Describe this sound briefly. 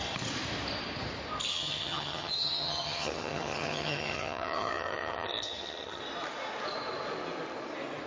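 Indoor futsal play in a sports hall: players' shouts and calls mixed with ball kicks and bounces on the court, echoing in the large hall.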